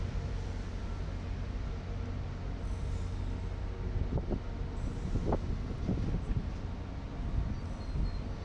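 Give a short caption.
Metro-North electric train idling at the platform, its rooftop equipment running with a steady low hum and drone.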